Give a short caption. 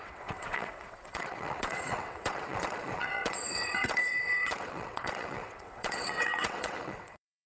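Semi-automatic pistol fired in rapid strings during a practical-shooting stage run: dozens of sharp shots, many in quick pairs.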